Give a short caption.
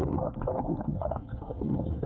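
Shallow river water rushing over rocks.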